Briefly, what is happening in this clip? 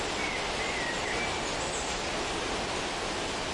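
Steady wind blowing through trees, rustling the leaves, with a few faint short bird chirps.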